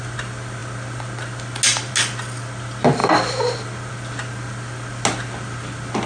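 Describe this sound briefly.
Small plastic toys and objects handled and set down on a tabletop.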